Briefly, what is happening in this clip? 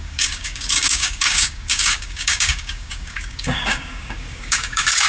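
Makeup items being rummaged through and handled: small hard objects clicking, clinking and tapping in quick, irregular bursts.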